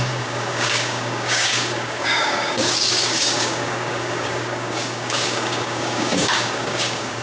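Plywood panels and clamps being handled on a workbench: brief rustles and a few sharp wooden knocks, the loudest near the end, over a faint steady hum.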